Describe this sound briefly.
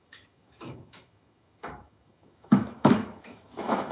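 Hard plastic toy dinosaurs being handled by a toddler: a few faint clicks.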